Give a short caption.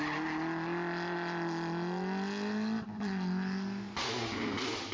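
Small front-wheel-drive rally cars, a Citroën Saxo and Peugeot 206s, driving hard on tarmac stage, engines revving up and dropping back through gear changes and braking, with tyre squeal in the corners. Several cars pass one after another.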